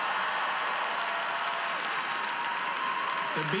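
Large audience applauding steadily, with a man's voice resuming near the end.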